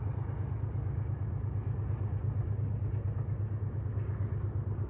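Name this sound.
engine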